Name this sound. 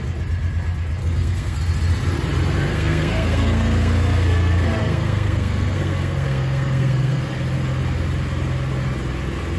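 utility vehicle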